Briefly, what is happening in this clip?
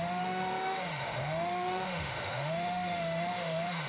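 Chainsaw cutting khaya (xà cừ) wood.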